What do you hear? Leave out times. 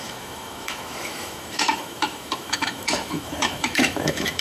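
Irregular light metallic clicks and taps, a dozen or so, as a homemade water-cooled cylinder head is handled and set down onto a Briggs & Stratton engine's cylinder.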